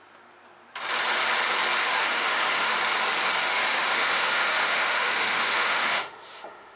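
Reciprocating saw running pressed through a rag against a steel work table, shaking the table and mold so the molten iron fills the casting. It starts about half a second in, stops for about a second after six seconds, then starts again.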